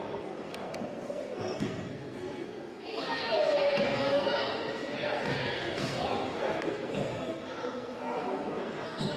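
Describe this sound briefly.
Sounds of a youth basketball game in a gymnasium: a basketball bouncing on the hardwood court and indistinct shouts from players and spectators, echoing in the large hall.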